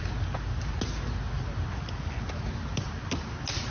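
Scattered sharp smacks: a single one about a second in, then three quick ones in a row, about a third of a second apart, near the end.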